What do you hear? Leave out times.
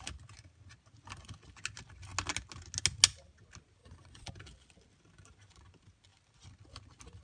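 White-bellied caique working its beak on a wooden toy with cinnamon sticks: irregular clicks and crunches of beak on wood, in short flurries with pauses between.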